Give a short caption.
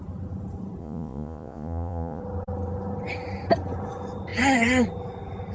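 Steady low rumble with a man stopping from chugging ice-cold beer out of a glass mug: a sharp click.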